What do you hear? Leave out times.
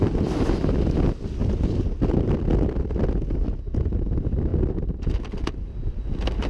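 Wind buffeting a camera microphone during a descent under an open parachute canopy: a steady low rushing.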